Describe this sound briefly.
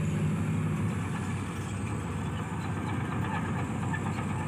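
Heavy diesel engines of earthmoving machines running.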